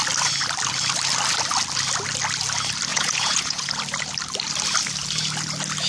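A dense crowd of Nile tilapia splashing at the surface as they feed on floating pellets, a continuous busy patter of many small splashes. A faint steady low hum runs underneath.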